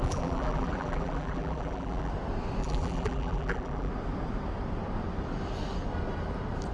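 Steady rumble of street traffic and engines, with a few faint clicks.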